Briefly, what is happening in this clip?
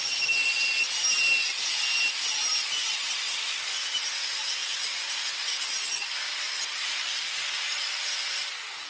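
Porter-Cable angle grinder with a wire wheel scrubbing the steel blade of an antique cleaver, a steady high whine over the rasp of the wheel.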